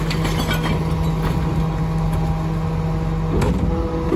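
Rear-loader garbage truck's engine running steadily with a constant hum. Near the end come a few knocks and clatters as a large wheeled bulk bin is handled and rolled away from the bin lifter.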